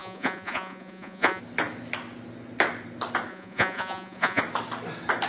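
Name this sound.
table tennis ball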